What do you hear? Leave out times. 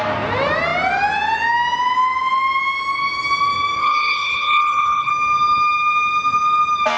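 Fire engine's mechanical siren winding up from a low growl to a steady high wail.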